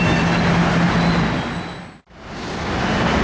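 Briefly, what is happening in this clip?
Metro-North commuter train running past, with the rumble of the cars on the rails under a high whine of electric traction gear.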